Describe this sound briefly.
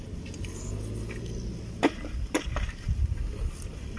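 Bare feet stepping through wet mud and grass.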